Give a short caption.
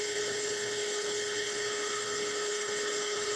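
Electric motor running continuously with a high, steady whine, its pitch wavering slightly now and then as if under changing load.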